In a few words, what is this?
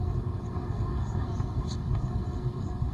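crickets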